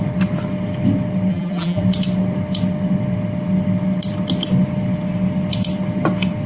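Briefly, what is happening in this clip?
Scattered single clicks of a computer mouse and keyboard, about ten in all, over a steady low hum.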